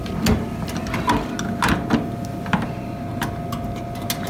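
Irregular clicks and knocks from an old jukebox's coin mechanism and buttons being worked by hand, about seven in all, over a steady faint hum; no record plays.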